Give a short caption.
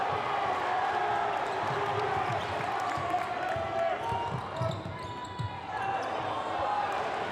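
A basketball is dribbled on a hardwood gym floor, bouncing again and again, under the steady chatter and calls of a crowd in the gym.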